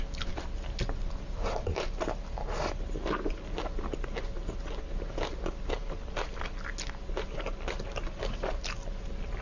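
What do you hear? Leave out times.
Close-miked chewing and wet mouth sounds of someone eating a yangjangpi salad of Chinese glass noodles and sliced vegetables in sauce, a dense run of small crunches, smacks and clicks.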